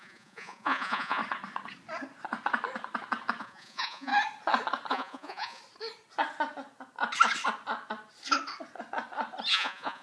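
A baby laughing hard in repeated fits of rapid, pulsing giggles, with a man's deeper laughter joining in.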